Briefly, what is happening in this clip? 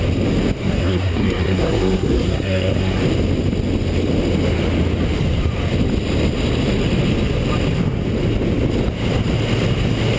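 A motorcycle at road speed, heard from on board.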